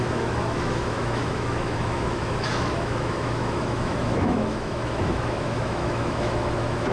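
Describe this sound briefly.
Steady hum of a commercial dish machine running, with scattered knocks and clatter of plastic dish racks and dishware being handled.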